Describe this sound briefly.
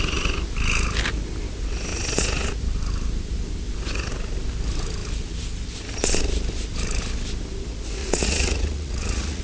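Domestic cat purring steadily close to a binaural microphone.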